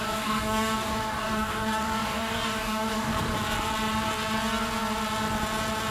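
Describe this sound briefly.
Hubsan H109S X4 quadcopter's motors and propellers whining at a steady pitch while hovering, heard close from its onboard camera.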